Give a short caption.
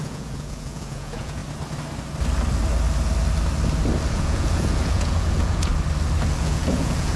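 Fishing boat's engine running steadily under a constant rush of wind and spraying water at the stern.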